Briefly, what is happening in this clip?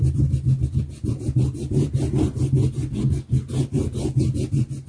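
Eraser rubbing back and forth over watercolour paper in quick repeated strokes, clearing pencil guidelines from under a finished ink drawing.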